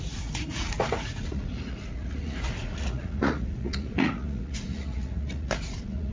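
Stiff cardboard baseball cards handled in the fingers, with light rustling and a few soft clicks as a 1984 Donruss card is turned over.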